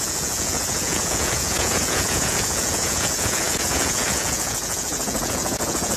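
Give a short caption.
Helicopter engine and rotor noise, a steady drone that grows gradually louder.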